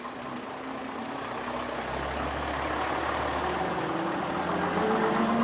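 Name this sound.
bus engine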